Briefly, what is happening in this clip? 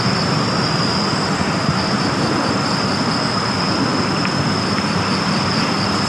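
Crickets trilling steadily in a high, continuous chorus over faint outdoor background noise.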